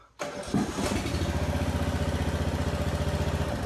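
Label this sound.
small engine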